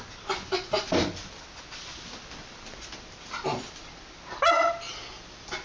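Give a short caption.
Cairn terrier barking and yipping in short excited bursts.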